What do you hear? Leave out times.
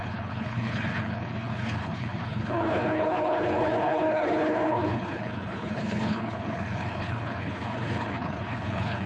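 Diesel freight locomotive air horn sounding the grade-crossing signal: long, long, short, long. Under it runs the steady rumble and clatter of a passing double-stack intermodal train.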